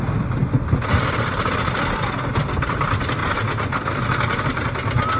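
Wooden roller coaster train starting up the chain lift hill: a steady rumble of the wheels and train on the track, with a higher clatter from the lift joining about half a second in.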